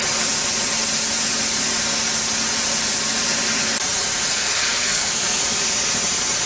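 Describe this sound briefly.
Ultra-high-pressure water jet carrying copper slag abrasive, blasting steel, heard as a loud, unbroken hiss.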